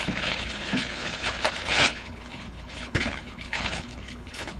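Plastic packaging bag crinkling and rustling in irregular bursts, with a few sharp ticks, as a sewing machine's power cord and foot pedal are unwrapped from it.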